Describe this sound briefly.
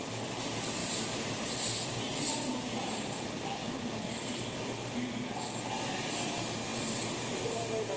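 Kintetsu 22000 series electric train standing at an underground platform, its on-board equipment giving a steady hum and rush that echoes in the station. A few short high ticks are heard in the latter half.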